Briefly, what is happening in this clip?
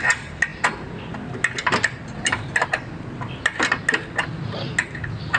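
Small metal hardware (washers and bolts) clinking as it is handled and fitted by hand: an irregular string of light, sharp metallic clinks.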